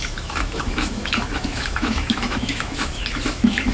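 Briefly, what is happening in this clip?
Close-up eating sounds: chewing and lip smacking, with wet clicks of fingers mixing rice and curry on a steel plate.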